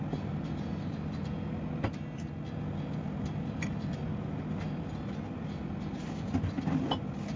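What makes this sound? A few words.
pot lid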